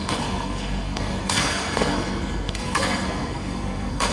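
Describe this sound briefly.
Doubles badminton rally.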